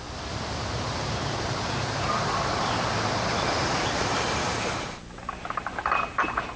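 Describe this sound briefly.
Steady outdoor ambience hiss.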